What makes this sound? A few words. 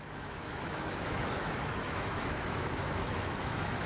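engine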